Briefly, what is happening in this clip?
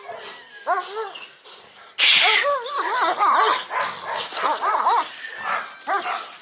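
A dog yelping and crying in distress during a dogfight, in repeated wavering, warbling cries with short gaps between, while it is being bitten.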